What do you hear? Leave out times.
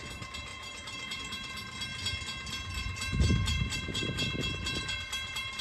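Railroad grade-crossing warning bell ringing rapidly and steadily while the gates are down and the signal lights flash.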